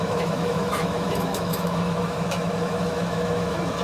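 Steady electric hum of workshop machinery, with a few light metal clicks as a lathe chuck is tightened with a T-handle chuck key onto a truck drive shaft yoke.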